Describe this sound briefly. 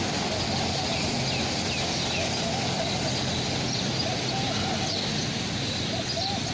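Steady outdoor background noise with a low hum underneath and faint, scattered bird chirps throughout.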